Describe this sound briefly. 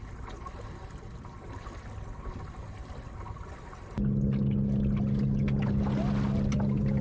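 Sound aboard a small sailing dinghy under way: water moving along the hull and wind on the microphone.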